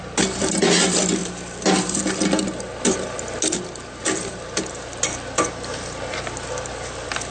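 Kitchen utensils knocking and clinking against dishes during food preparation, a sharp tap roughly every half second.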